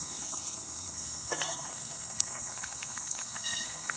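Steady high chirring of crickets, with a few short metallic clinks as the lid of a cast-iron Dutch oven is lifted off and handled, about one and a half seconds in and again near the end. There are also a couple of sharp clicks.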